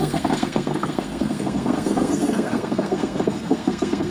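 Rail vehicle machinery running steadily during shunting, a low hum broken by a fast, even rattle.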